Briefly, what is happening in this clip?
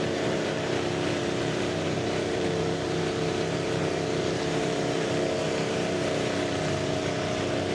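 Stock V-twin garden tractor engine running at steady high revs under load, pulling a weight sled.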